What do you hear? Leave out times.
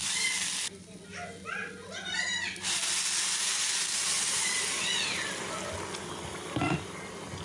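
Vermicelli, carrot strips and rice frying in oil in a pot.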